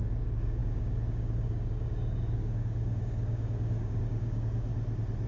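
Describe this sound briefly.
Scania truck's diesel engine running at a steady cruise, heard from inside the cab.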